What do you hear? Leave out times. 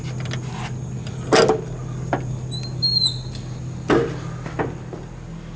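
Scattered knocks and clunks over a steady low hum.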